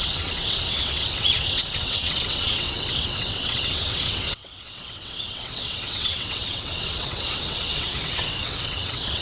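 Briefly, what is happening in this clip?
Many small birds chirping and calling, quick high notes in clusters over a steady high background chorus.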